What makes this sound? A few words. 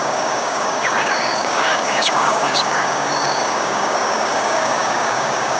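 whisper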